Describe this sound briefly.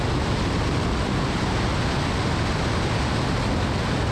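Steady wind rush over a camera mounted outside a Cessna 172 Skyhawk II in flight, with the drone of its piston engine and propeller underneath.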